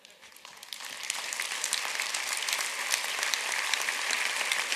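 Audience applauding. It starts from near silence and swells within the first second into steady clapping.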